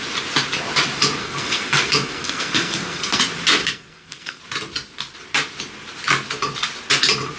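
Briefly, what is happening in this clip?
Dixit playing cards being dealt one by one onto a cloth-covered table: irregular light taps and slaps as each card lands and is slid into place, with the deck handled between them.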